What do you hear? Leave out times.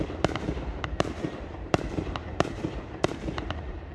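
Fireworks display.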